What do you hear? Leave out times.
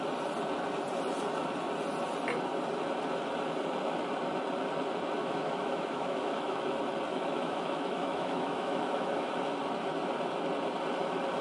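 Handheld canister gas blowtorch burning with a steady hiss, heating a flywheel's boss to soften the Loctite 638 retaining compound so the flywheel can be freed from its shaft. A few faint clicks sound over it.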